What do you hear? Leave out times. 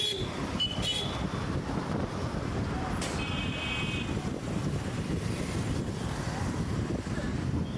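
Steady city traffic heard from a moving vehicle: a constant low engine and road rumble.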